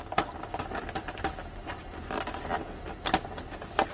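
Fingers bending back the crimped rim of an aluminium foil takeout tray to free its lid: faint crinkling and scraping of foil, with scattered sharp clicks.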